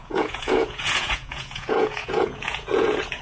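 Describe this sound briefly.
Hungry puppies yelping in a string of short cries.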